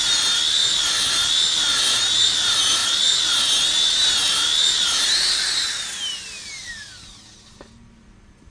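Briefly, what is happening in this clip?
Electric rotary polisher with a foam pad buffing car paint: a steady high motor whine that wavers as the pad is pressed and moved over the panel.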